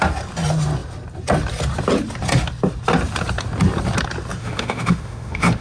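Irregular clicks and knocks with plastic rustling as a plastic coil-cleaning bag and its straps are fitted around a wall-mounted mini-split indoor unit.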